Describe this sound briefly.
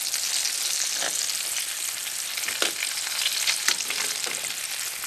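Crappie fillets sizzling as they fry in hot oil in a pan, a steady hiss with scattered crackling pops.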